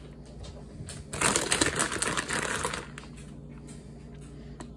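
Plastic bag of shredded mozzarella crinkling as a hand reaches in and scatters cheese, for about a second and a half starting a little over a second in; a couple of faint clicks near the end.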